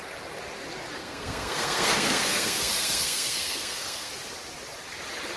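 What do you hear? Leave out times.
Surf breaking and washing up a sandy beach.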